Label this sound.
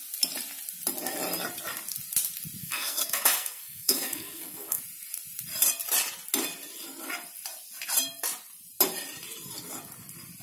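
frying food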